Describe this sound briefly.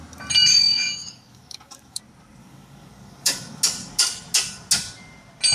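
Hammer blows on steel underchassis parts.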